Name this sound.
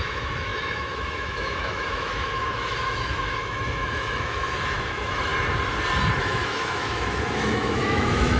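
jet engine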